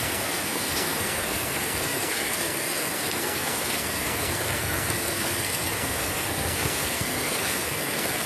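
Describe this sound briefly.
Heavy rain falling steadily, an even hiss of rain on the ground and plants.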